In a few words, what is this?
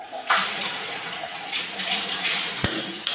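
water tap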